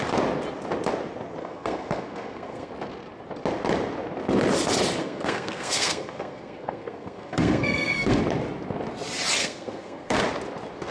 Berlin: Vermessungspunkt Friedelstraße / Maybachufer - Klangvermessung Kreuzkölln ::: 01.01.2011 ::: 00:17
Berlin, Germany, 1 January, ~00:00